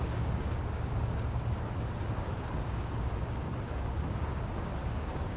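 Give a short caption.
Steady wind buffeting the camera microphone, a low rumble over the rush of the river current.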